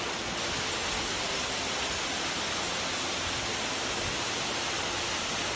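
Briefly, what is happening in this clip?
A waterfall and its whitewater cascade.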